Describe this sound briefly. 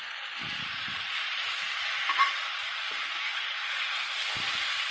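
Tempe with sweet soy sauce sizzling steadily in a hot frying pan.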